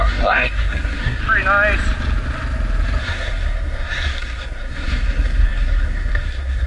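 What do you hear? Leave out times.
Beta dirt bike engine running under way, with wind rumbling on the microphone.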